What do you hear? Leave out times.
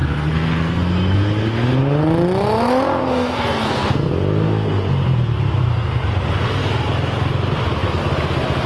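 Modified cars driving off one after another, engines revving and accelerating past. The engine pitch climbs and falls again and again as each car pulls away.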